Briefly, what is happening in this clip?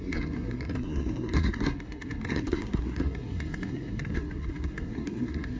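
Wind rushing over the microphone and a steady low road rumble from riding along a city bike lane, with many small rattles and clicks throughout.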